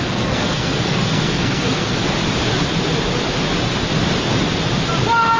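Waterfall rushing steadily over rocks into a pool. A voice calls out briefly near the end.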